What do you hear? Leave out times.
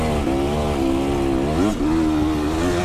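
Two-stroke dirt bike engine revving up and down under constantly changing throttle.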